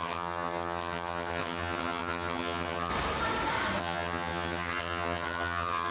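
Steady rushing and splashing of churning water in a small indoor pool or spa, with brief children's voices calling out over it now and then.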